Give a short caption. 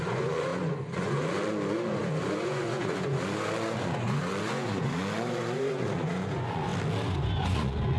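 Rock bouncer's engine revving hard as the buggy climbs a steep rock face.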